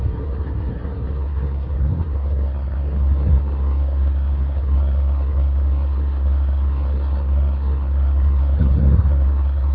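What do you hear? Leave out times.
Heavy-duty wrecker's diesel engine idling steadily with a constant low rumble.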